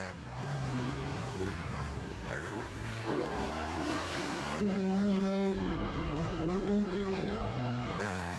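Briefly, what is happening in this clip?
Yamaha YZ125 two-stroke dirt bike engine revving up and down hard under the rider, heard close from the bike.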